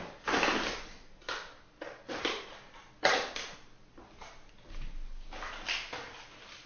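Trading-card packs and cards being handled, making a series of short, irregular rustles and scuffs, with one sharper one about three seconds in.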